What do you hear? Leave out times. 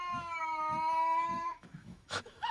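Grey-and-white cat yowling at a ginger cat: two long, drawn-out caterwauls held at a steady pitch.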